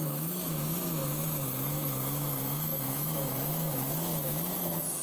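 Turbocharged farm tractor's diesel engine at full throttle pulling a weight-transfer sled, its pitch wavering up and down about twice a second, with a thin high turbo whine above it. Near the end the engine is backed off and the whine winds down.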